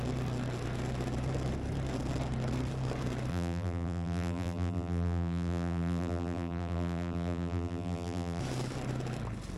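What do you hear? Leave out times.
BigHorn 550 side-by-side UTV's engine running steadily under load, a constant low drone as it climbs a steep, rocky hill trail.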